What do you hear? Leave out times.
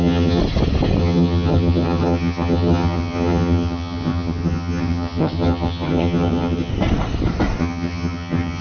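A train running along the track, its wheels clicking steadily over the rails with rushing air noise, heard from the carriage window.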